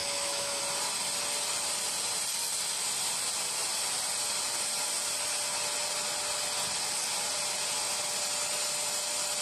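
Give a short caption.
Bissell SpotClean Pro spray-extraction cleaner's 750 W suction motor running steadily, a rushing suction through the hose and upholstery tool as it is drawn over fabric, with a faint steady tone underneath.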